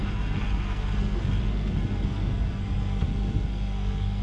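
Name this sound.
mini excavator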